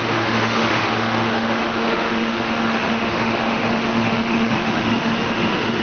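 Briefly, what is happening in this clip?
R160 New York City subway train pulling out of the station: a steady hum and a faintly rising whine as it starts to move, giving way to the continuous noise of its cars and wheels running past on the rails.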